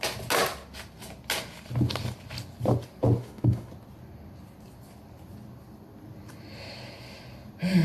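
A tarot deck being shuffled by hand: a quick run of sharp card clicks, then several dull taps as the deck is squared up. Near the end, a woman's short hum that falls in pitch.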